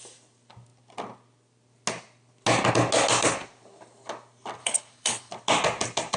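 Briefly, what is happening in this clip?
Fidget toys, silicone pop-its and a plastic link chain, being handled and set down on a wooden table.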